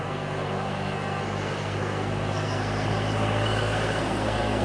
奇美村, Rueisuei Township - Birds singing
Traffic Sound, Birds singing
Zoom H2n MS+XY